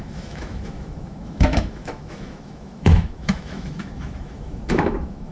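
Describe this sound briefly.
Small play balls thrown one after another, knocking against hard surfaces and bouncing: about eight short hits.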